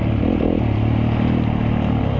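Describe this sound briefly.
Dirt bike engine revving up and down continuously with the throttle as the bike rides a twisting trail.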